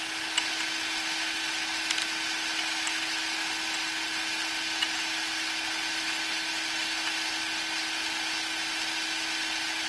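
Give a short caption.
Small electric motor of a rotating display turntable running with a steady hum and whine, with a few faint ticks.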